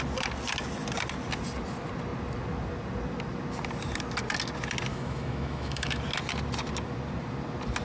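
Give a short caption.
Toy cars and trucks being picked up and handled on a tabletop, clicking and clattering against each other and the surface in scattered bursts.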